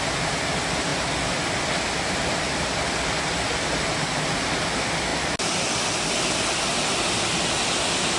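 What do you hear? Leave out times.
Rushing water of a mountain stream and waterfalls in a gorge, a loud, steady wash of noise.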